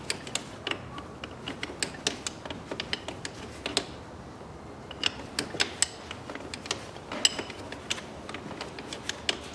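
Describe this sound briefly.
Hand ratchet wrench clicking in quick irregular runs, with metal clinks, as a power-steering line fitting is worked loose.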